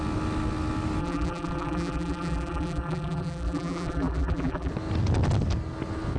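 Yamaha MT-15's 155 cc single-cylinder engine running at a steady high cruise, around 120 km/h, with wind rushing over the microphone. A short gust of louder wind rumble comes about five seconds in.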